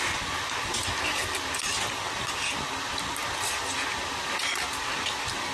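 Scattered light clicks and scrapes of spoons on plates and shrimp being peeled by hand, over a steady background hiss; the sharpest clicks come about one and a half seconds in and just before four and a half seconds in.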